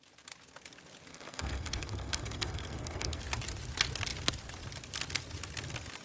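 Campfire of sticks and a log burning in a metal fire ring, crackling with irregular sharp pops and snaps, over a soft low rumble.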